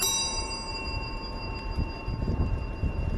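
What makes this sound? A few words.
bicycle bell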